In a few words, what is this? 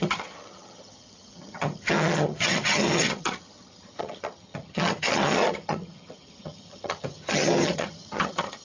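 power drill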